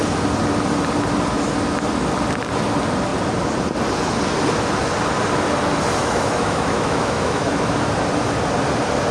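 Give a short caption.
A CNR 3000-series electric commuter train standing at a station platform with its doors open, its onboard equipment giving a steady hum over a constant rushing noise.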